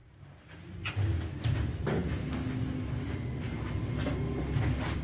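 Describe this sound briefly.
Handling noise from someone moving about close to the recording device: scattered knocks and clatter over a low rumble.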